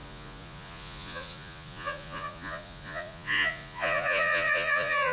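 Crickets chirping. About four seconds in, a girl's high, wavering crying sets in: the strange sounds that lead the firefly to the lost Verunka.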